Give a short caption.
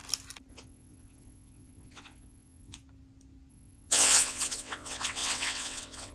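Paper fast-food bag and burger wrapper crinkling and rustling in several bursts, with biting and chewing of a fried burger, over a steady low hum.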